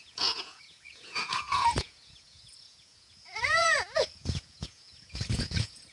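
A small child's short, high-pitched vocal sound about four seconds in, rising and falling once, with a softer voiced sound earlier. A few soft thumps near the end.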